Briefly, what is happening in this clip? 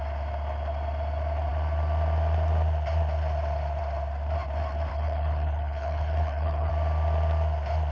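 Skip Barber open-wheel formula race car's engine running steadily at low speed, heard from on board.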